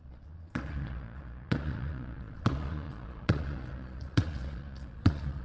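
A basketball dribbled on a hardwood gym floor: seven sharp bounces, roughly one a second, each ringing briefly in the big hall.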